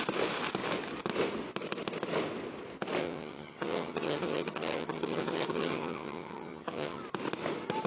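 Fireworks bursting overhead in a rapid, continuous series of sharp bangs and crackling pops. Near the end a steady, high whistling tone begins.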